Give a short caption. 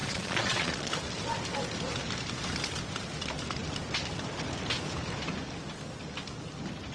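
A van burning in a petrol fire.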